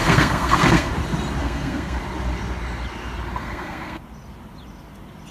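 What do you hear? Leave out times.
Class 171 Turbostar diesel multiple unit passing.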